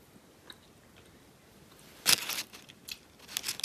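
Chewing a peanut butter cup: near quiet for about two seconds, then a short louder burst followed by a run of small mouth clicks toward the end.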